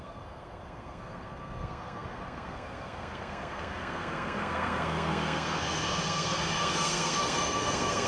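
Twin-turboprop airliner on landing approach, its engines and propellers growing steadily louder as it comes in low toward the listener, with a steady high-pitched whine over a deepening hum.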